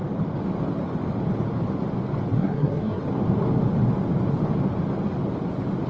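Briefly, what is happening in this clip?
Thunder rumbling low and continuously, swelling a little now and then, with no sharp crack.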